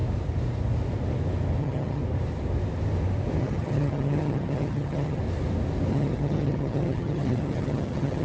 Sound effects > Vehicles
Train passing Over Bridge 1
Train passes overhead. Recorded from under a concrete bridge.
bridge, locomotive, rail, railroad, railway, train